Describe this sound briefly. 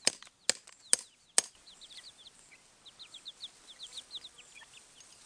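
Chickens calling.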